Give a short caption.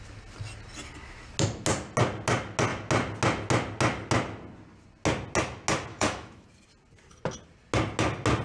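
A mallet rapidly strikes the lower-unit gear housing of a 1937 Sears Waterwitch outboard motor.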